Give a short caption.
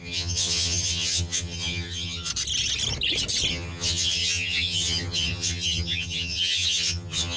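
A flock of budgerigars chirping, many calls overlapping continuously.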